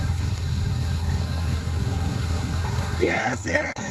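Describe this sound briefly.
ATV (quad bike) engine running steadily at low revs close by, a constant low hum.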